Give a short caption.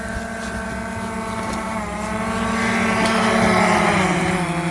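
DJI Mavic Air 2 drone's propellers humming at a steady pitch and growing louder.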